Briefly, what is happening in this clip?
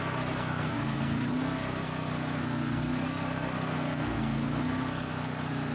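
Engine of a portable bandsaw sawmill running steadily.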